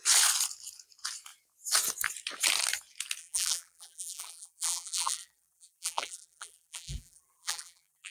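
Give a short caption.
Footsteps crunching through dry leaf litter and twigs on a forest path.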